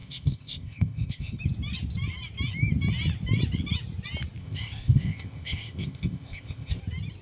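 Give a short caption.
A flock of birds calling in a dense chatter of short, quick chirps, over a low, uneven rumble of noise on the microphone.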